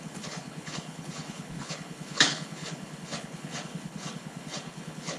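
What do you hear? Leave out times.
ABBA motorcycle lift stand being tightened at the swingarm peg.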